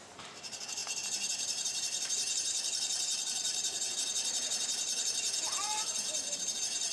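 Tibetan chak-pur, a ridged metal sand funnel, rasped rapidly with a metal rod to make coloured sand trickle out. The rasping is a fast, even scraping that starts about half a second in and is the loudest sound throughout.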